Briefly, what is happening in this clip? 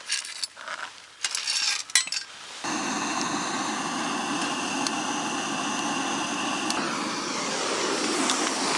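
Wood pellets scooped from a metal pail and poured into the hopper of a small pellet stove, rattling and clinking in irregular bursts.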